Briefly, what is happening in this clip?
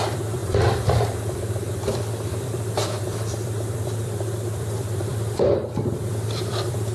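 Plywood wine boxes and a glass bottle being handled.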